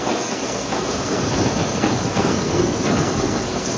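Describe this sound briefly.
Tracked construction machine running and moving on its steel tracks, with a steady clatter.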